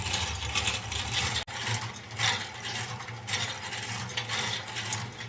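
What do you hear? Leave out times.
Hand-cranked wooden automaton running.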